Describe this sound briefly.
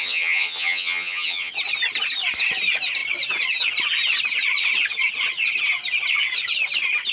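A shed full of young broiler chickens peeping continuously: many short, high, falling chirps overlapping into a steady chorus.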